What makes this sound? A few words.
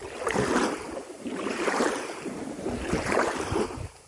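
waves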